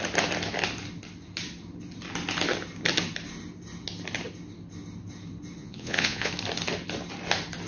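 Foil instant-coffee sachet crinkling as it is handled and cut open with kitchen scissors, in several spells of rustling with short pauses between.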